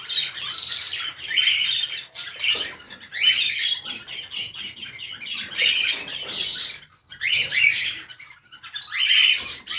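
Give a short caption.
Cockatiels chirping and calling in a steady stream of short squawks and quick whistled notes.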